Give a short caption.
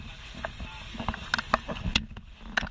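Motorboat underway across open water: a steady low drone and hiss, broken by a dozen or so sharp, irregular knocks and slaps.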